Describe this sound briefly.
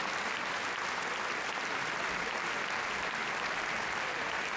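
Large audience applauding steadily: a dense, even wash of many hands clapping.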